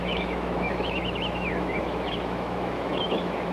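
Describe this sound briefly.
Birds chirping in short, quick calls over a steady background hiss and low hum.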